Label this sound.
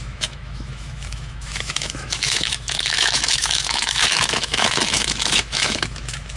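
foil wrapper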